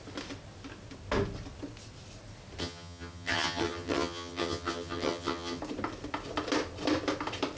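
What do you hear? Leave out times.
Hands handling a small plastic mini dehumidifier on a silicone work mat: two knocks as it is set down and moved.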